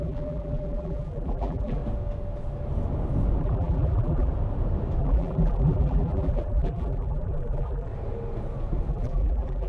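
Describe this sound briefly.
Cabin running noise of a Tokyu 9000 series electric train, with wheels clicking over rail joints.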